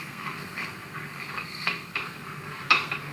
Lithuania, Vyzuonos, metallic fence
metallic fence recorded with contact mics